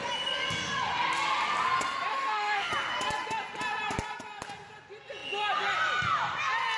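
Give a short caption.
Volleyball players and spectators shouting and cheering in a large echoing gym, many voices at once with some long held calls.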